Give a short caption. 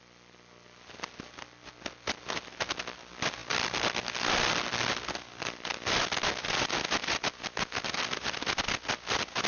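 Analog FPV video receiver's audio channel.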